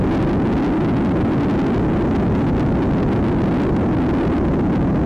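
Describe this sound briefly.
Trail motorcycle engine running steadily at cruising speed, heard up close from the bike itself, mixed with wind rushing over the microphone.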